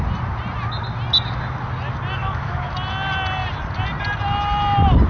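Distant high-pitched shouts and calls from young players and spectators across the field, with one long held call near the end that drops off sharply. A single sharp knock about a second in.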